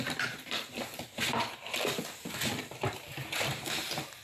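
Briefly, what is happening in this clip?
Irregular clicks, knocks and rustling from a plastic makeup case being opened and its trays and protective film handled.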